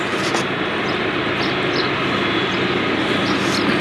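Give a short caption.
Diesel locomotives of an approaching Norfolk Southern freight train heard from a distance: a steady low engine drone that grows slowly louder.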